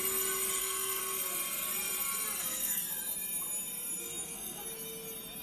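KTX high-speed train pulling into a platform and slowing, with a high-pitched squeal from its wheels and brakes that eases off near the end.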